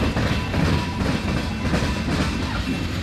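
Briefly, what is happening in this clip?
Freight train cars rolling past close by, their wheels clattering steadily over a railroad diamond crossing in a continuous clickety-clack, with a faint steady ringing tone.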